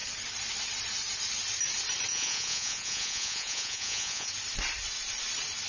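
Mixed vegetables sizzling steadily in oil in a stainless steel pan, an even hiss, with a single sharp knock about four and a half seconds in.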